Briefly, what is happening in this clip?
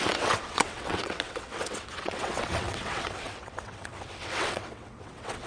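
Fabric-covered stab vest rustling and knocking as it is pulled on over the head and shrugged into place, in irregular bursts of handling noise.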